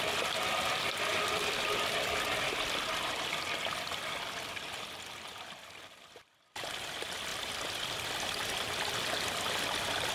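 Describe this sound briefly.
G scale model train running past on garden-railway track.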